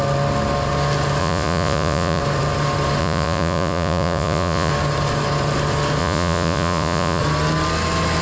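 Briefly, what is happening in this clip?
1978 John Deere Liquifire snowmobile's liquid-cooled two-stroke engine running under way at a fairly steady cruising speed.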